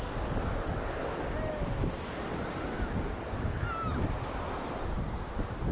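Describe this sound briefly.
Sea surf breaking and washing up the sand at the water's edge, with strong wind buffeting the microphone.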